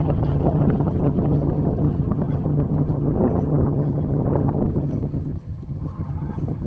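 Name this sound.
wind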